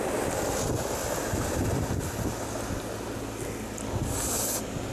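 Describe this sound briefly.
Small waves washing over a pebble beach, with wind buffeting the microphone; a few brief hissing swashes stand out.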